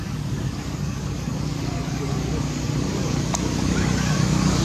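Steady low engine hum, growing slightly louder toward the end, with a single faint click about three and a half seconds in.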